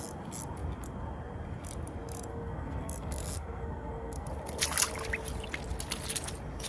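Wind rumbling on the microphone while a fish is reeled in on a short ice rod, with scattered small clicks, then a splash and dripping water about four and a half seconds in as the fish is lifted up through the ice hole.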